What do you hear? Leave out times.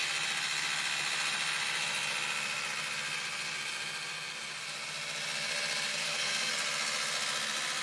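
Electric reel (cylinder) lawn mower with a 2 hp motor: a few clicks and knocks as it is handled.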